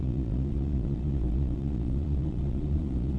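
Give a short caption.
Steady cabin noise of an Airbus A320 jet airliner climbing after takeoff: a loud, even low rumble of the engines and rushing air.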